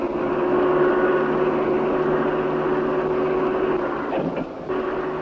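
Crane hoist motor running with a steady whirring hum as it lowers a steel bridge deck section on its slings, with a short break in the hum about four seconds in.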